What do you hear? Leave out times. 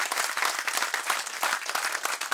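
Small audience applauding.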